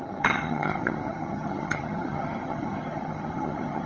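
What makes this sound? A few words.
spoon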